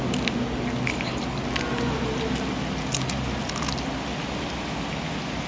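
Cats chewing and crunching raw fish, with scattered sharp crunches of teeth through fish bone, against a steady low hum.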